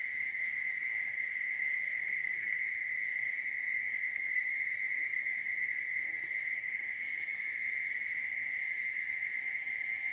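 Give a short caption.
Steady, unbroken high-pitched trilling of night insects.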